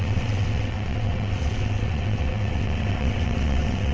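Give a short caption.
Inside a Scania K230UB city bus cruising on the road.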